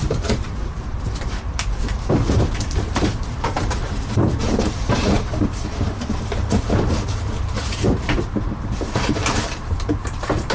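Rummaging through cardboard boxes of clamp-on work lights: scattered rustles and light clicks as the fixtures and their metal reflectors are handled, with one louder knock about four seconds in.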